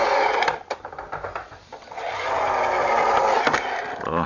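Plastic toy bus pushed along a wooden floor, its wheels and gearing whirring in two runs: a short one at the start and a longer one from about two seconds in, which winds down near the end.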